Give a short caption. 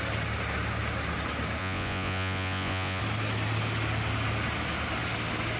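Asphalt paver finisher's diesel engine running steadily, its low hum wavering slightly.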